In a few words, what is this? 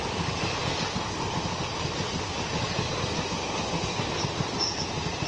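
train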